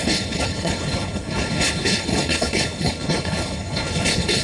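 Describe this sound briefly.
Diesel locomotives hauling passenger coaches past on jointed track: a deep engine rumble with the wheels clicking over rail joints.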